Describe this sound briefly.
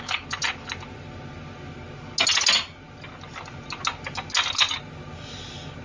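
Ceramic plates and dishes clinking and clattering against each other as they are stacked and put away on a shelf, in quick clusters of clinks.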